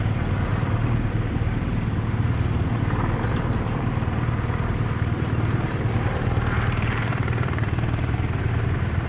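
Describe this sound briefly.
Steady low engine drone, with evenly spaced pitched lines, from the motor vehicles of a bike-race convoy.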